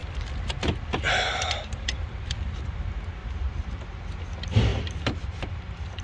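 Pliers clicking and scraping on a metal fuel line and rubber hose as a stuck hose is twisted and pulled off, with scattered small clicks and knocks, a louder knock about four and a half seconds in, over a steady low hum.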